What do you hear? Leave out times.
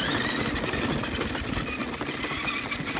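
ARRMA Granite Voltage RC monster truck driving on rough asphalt, heard from on board.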